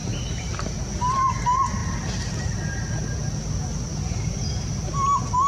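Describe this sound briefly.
Baby macaque giving short, whimpering coo calls in two pairs.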